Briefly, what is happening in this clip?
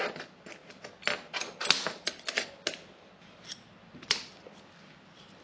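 Metal clicking and clinking as a brake-line double-flaring tool is taken apart: clamp nuts undone, die and tube pulled out, and steel parts set down on a metal workbench.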